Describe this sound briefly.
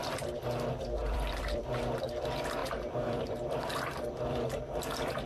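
Electrolux LM13Q top-load washing machine in its agitation stage: wet curtains churning back and forth in soapy water over the motor's hum, in quick swishing strokes. A few heavier low thuds come through.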